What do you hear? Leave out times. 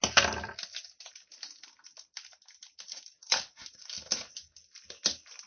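Parcel packaging being torn open and handled.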